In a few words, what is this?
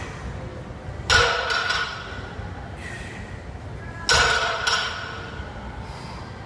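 barbell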